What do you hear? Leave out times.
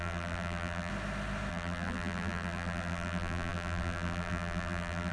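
2007 Case 580 Super M Series II backhoe's four-cylinder diesel engine running steadily as the rear boom and bucket are worked, its note swelling slightly at times, with a few brief knocks.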